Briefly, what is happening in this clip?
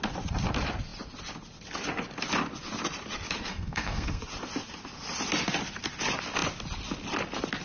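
Large paper sheets being turned over and smoothed flat by hand: irregular rustling and crinkling with a few sharp snaps of paper.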